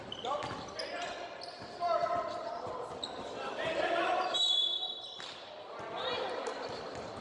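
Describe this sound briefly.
Players' voices calling and shouting in a large, echoing gym, with a basketball bouncing on the hardwood floor.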